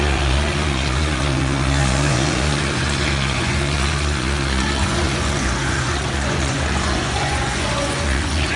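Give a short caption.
Stainless-steel intestine casing scraper running: a steady motor hum with a constant hiss over it as casings are fed between its rollers.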